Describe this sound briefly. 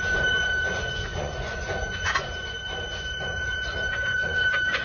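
Foundry pit furnace running with a steady rush and a high machine whine, while scrap cast-iron pieces are tossed into it with a few sharp clanks.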